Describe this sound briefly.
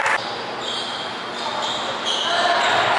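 A basketball being dribbled on a hardwood gym floor during play, with repeated bounces and the voices of players and spectators around it.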